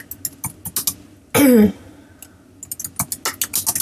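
Typing on a computer keyboard: quick runs of keystrokes, pausing in the middle, where a short, loud vocal sound (like a cough or a brief hum) falls in pitch about one and a half seconds in.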